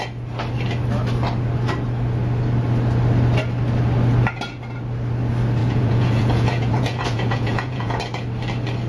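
Steel sauté pans and a metal spoon clinking and scraping on a commercial gas range, many short irregular clinks over a steady low hum.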